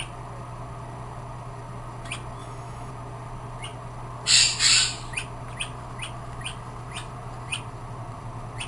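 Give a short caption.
A hand-held duckling giving a few short peeps and squawks.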